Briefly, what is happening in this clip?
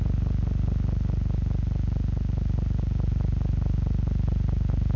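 Early piston-engined helicopter running in a steady low drone.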